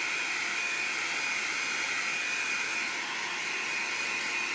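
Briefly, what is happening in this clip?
Handheld hair dryer blowing on wet watercolour paper to dry the paint: a loud, steady rushing blow with a steady high whine.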